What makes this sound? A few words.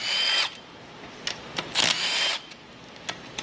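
power drill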